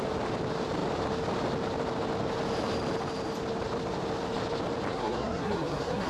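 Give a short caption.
Bus cabin noise while driving: steady road and engine noise with a hum that drifts slightly in pitch.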